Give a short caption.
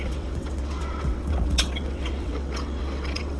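A person chewing food close to the microphone: faint, irregular mouth clicks.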